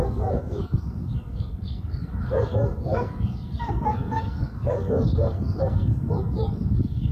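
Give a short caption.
Small birds chirping throughout.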